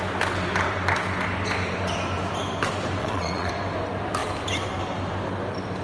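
Badminton players moving about the court between rallies: a few sharp squeaks and taps from shoes and rackets over a steady low hum of the hall.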